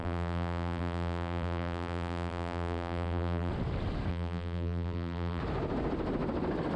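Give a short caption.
Helicopter in low flight, heard from its open doorway: steady rotor and engine noise with wind rush.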